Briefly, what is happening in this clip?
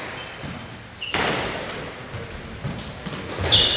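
Squash rally: the ball knocking off rackets and court walls again and again in quick, uneven succession, with short high squeaks of court shoes on the wooden floor.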